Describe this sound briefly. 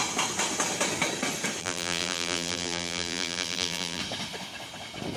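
Freight train wagons rolling past close by, a steady rumble with rapid wheel clatter over the rail joints.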